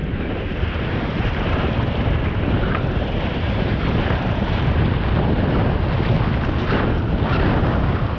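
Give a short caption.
Wind rushing over a helmet-mounted GoPro's microphone while a mountain bike rolls fast down a dirt singletrack, with the steady rumble of the tyres and the bike's rattle.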